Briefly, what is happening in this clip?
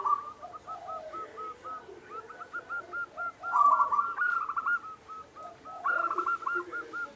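Zebra dove (perkutut) singing over and over.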